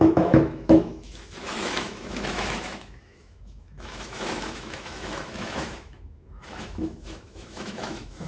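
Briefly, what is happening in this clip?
Tissue paper rustling and crinkling in several separate bursts as it is pulled back inside a cardboard box, mixed with the scrape and knock of the cardboard lid being lifted off.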